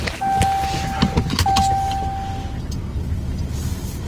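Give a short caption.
A car's warning chime.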